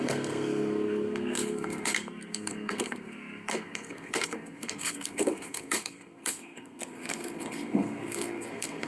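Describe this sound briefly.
Hand tools clicking and tapping irregularly against a car radiator's metal frame and core as it is taken apart.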